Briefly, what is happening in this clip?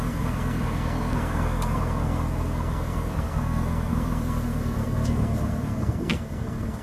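Lamborghini Urus's twin-turbo V8 running steadily at low revs as the SUV rolls away at walking pace.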